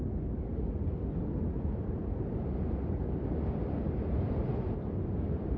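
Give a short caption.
Wind rumbling on the microphone: a steady low noise with no distinct tones.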